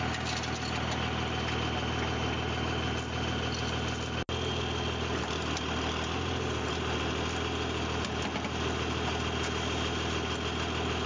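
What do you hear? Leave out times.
A large vehicle's engine idling steadily.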